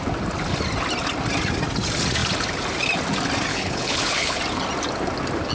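Water trickling and splashing in a boat's live-bait well, fed by a hose, with two short high chirps about two and a half seconds in and near the end.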